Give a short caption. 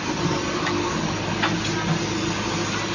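A JCB 3DX backhoe loader's diesel engine runs steadily while the backhoe digs.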